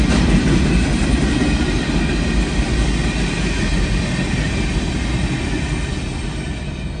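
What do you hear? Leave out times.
Freight train cars rolling past close by.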